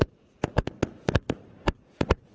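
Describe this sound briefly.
Astroboy Fireworks Dempsey Roll, an 81-shot 1.3G salute cake, firing.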